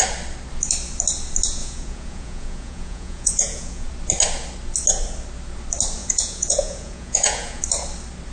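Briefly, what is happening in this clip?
Computer mouse buttons clicking at an irregular pace.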